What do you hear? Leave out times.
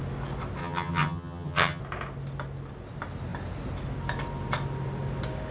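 Metal tools and parts clinking and tapping during scooter drivetrain work.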